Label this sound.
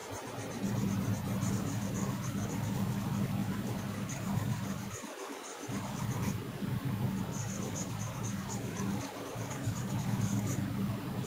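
pencil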